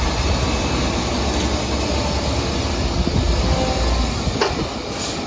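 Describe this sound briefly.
Heavy diesel dump truck engines running while their raised beds tip loads of soil out.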